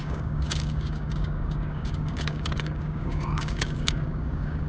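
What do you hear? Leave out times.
Fishing reel cranked to bring in a hooked fish: irregular clicks and light scrapes over a steady low hum of road traffic.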